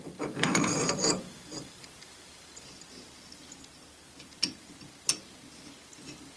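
Metal parts being handled at the rear of a Warner three-speed transmission during reassembly: a short burst of metallic rattling about half a second in, then faint fiddling and two sharp clicks around four and a half seconds in.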